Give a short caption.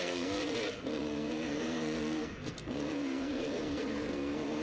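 Off-road dirt bike engine, heard from the rider's helmet, revving up and easing off again and again as the throttle is worked along a twisting trail, with short knocks and clatter from the bumps.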